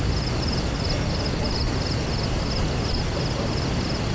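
Crickets chirping in a steady pulsing rhythm, about two trains of chirps a second, over a faint background hiss, with a few brief faint sounds between about one and three seconds in.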